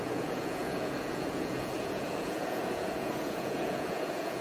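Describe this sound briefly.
Metro train running between stations, heard from inside the carriage: a steady rumble of running noise from the wheels and rails, with a faint steady high tone above it.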